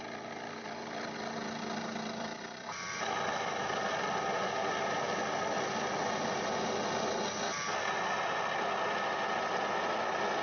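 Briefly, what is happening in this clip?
Proxxon PD 250/e mini lathe running and turning a 42CrMo4 steel shaft with a carbide insert.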